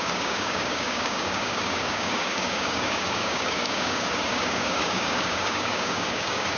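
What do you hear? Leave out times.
Steady rain falling, an even continuous hiss.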